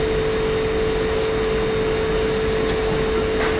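A steady hum at one unchanging mid pitch, with faint hiss beneath it.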